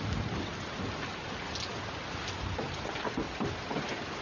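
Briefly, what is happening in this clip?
Steady rain falling, with frequent sharp knocks and thumps of goat hooves on wooden porch boards.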